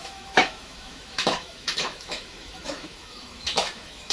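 Knife cutting small eggplants held in the hand over a metal bowl: a string of irregular sharp taps and clicks as the blade cuts through and pieces drop, the loudest about half a second in.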